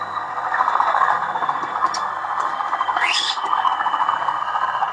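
Bachmann Class 20 model locomotive's sound decoder playing its diesel engine running sound through a small twin speaker while the model runs on a rolling road: a steady, midrange-heavy sound with a faint high whine slowly falling in pitch and a brief squeal about three seconds in.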